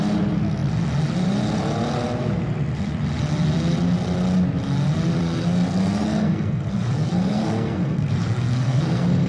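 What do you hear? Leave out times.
Compact demolition derby cars' engines revving hard in repeated surges.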